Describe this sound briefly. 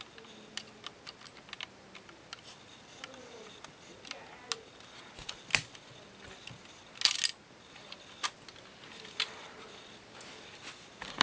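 Hard plastic Lego parts of a Lego revolver clicking and clacking as its firing mechanism is handled and worked.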